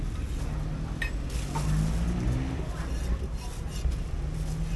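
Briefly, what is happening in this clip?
Cleaver chopping stewed duck on a thick wooden chopping block: a few sharp, irregular knocks over a steady low rumble.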